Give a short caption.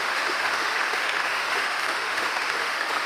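Audience applauding in an auditorium.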